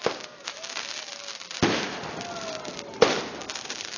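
Aerial fireworks going off: three sharp bangs about a second and a half apart, the last the loudest, with crackling in between and a faint whistle.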